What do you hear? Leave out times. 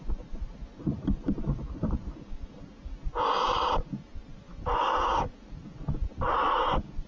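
Barn owl owlets giving their hissing, snore-like food-begging calls.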